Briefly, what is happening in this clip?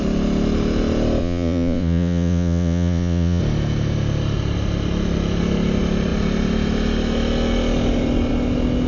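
Motorcycle engine running while the bike is ridden through bends, its pitch rising and falling as the rider accelerates and eases off.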